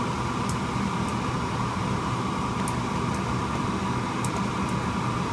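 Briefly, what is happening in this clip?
Steady mechanical hum, fan-like, with a tone near 1 kHz, and a dozen or so small sharp clicks scattered through it.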